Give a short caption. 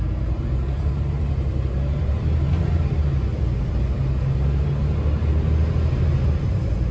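Volvo D7C 7.3-litre diesel of a Volvo B7TL double-decker bus pulling through its gears, heard from the upper deck, with a deep rumble and engine pitch rising and falling.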